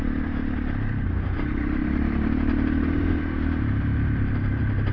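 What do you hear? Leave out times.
Off-road motorcycle engine running under way, its note shifting a couple of times, with strong gale wind buffeting the helmet microphone.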